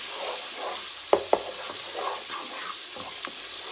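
Onion, ginger-garlic and ground spices frying in oil in a nonstick pot, sizzling steadily while a wooden spatula stirs and scrapes through them: the masala being fried down. Two sharp knocks come about one and a half seconds in.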